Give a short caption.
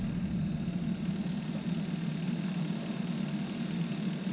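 Kia Rio's 1.6 GDI four-cylinder engine idling steadily.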